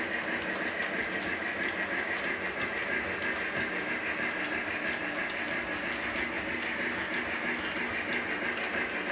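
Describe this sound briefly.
Lionel O-gauge Santa Fe 3751 steam locomotive and its streamlined passenger cars running on three-rail track: a steady rolling rumble of metal wheels on rail with a constant high hum and light clicking.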